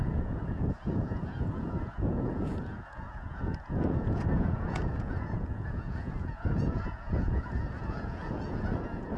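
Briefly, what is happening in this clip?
A large flock of wild geese honking continuously overhead, under a low wind rumble on the microphone.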